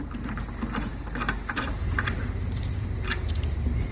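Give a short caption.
Socket ratchet clicking and light metal tool handling as the 10 mm bolts are undone on a Bosch air brake regulator clamped in a vise.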